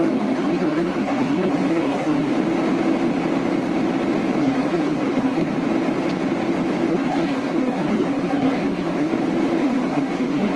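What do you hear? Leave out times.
Steady cabin noise of a Boeing 767-300 airliner in flight, heard inside the cabin: engine and airflow rumble, strongest in a low hum, with no change in level.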